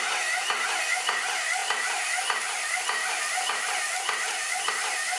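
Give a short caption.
Aspro 6000 airless sprayer spraying putty through the gun's tip: a steady hiss of the spray jet, with fine, fast, regular ticking over it. The spray holds a stable fan.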